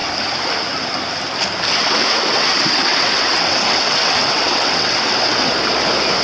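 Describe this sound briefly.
Water lapping and splashing around small sailing dinghies, under a steady hiss.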